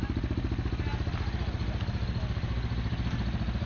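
A motorcycle engine idling steadily, with a rapid, even pulsing.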